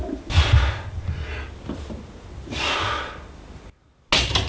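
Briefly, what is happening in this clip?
Loaded barbell on a bench press.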